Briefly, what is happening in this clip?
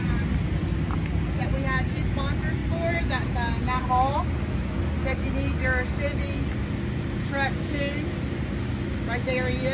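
A solo voice singing the national anthem, with held and gliding notes, over a steady low engine hum.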